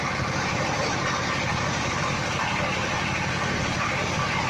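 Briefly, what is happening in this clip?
Mustard oil expeller press running under load while crushing seed, a loud, steady mechanical din with a fast, even pulse that does not change.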